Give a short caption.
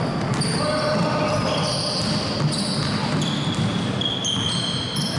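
Basketball shoes squeaking on a hardwood court, many short high squeaks one after another, over running footsteps and a basketball being dribbled, echoing in a large gym.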